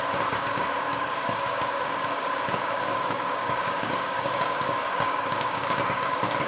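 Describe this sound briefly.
Hot-air popcorn machine running: its fan blows with a steady hum while kernels pop now and then and popped corn is blown out of the chute.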